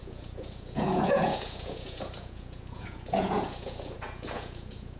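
Small dogs, a dachshund and a Chihuahua, play-fighting, with short bursts of barking about a second in and again about three and a half seconds in.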